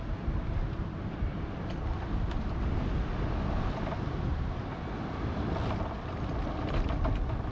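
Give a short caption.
Wind rushing over the microphone while riding along a gravel track, with tyres rolling on the gravel and scattered small ticks and crunches.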